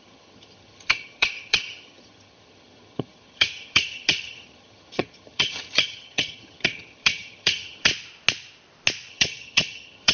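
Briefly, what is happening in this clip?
Machete blade striking a thin bamboo stick.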